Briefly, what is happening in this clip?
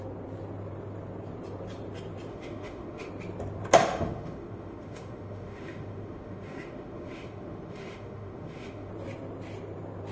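A kitchen knife scraping the skin off a raw carrot in short, light strokes.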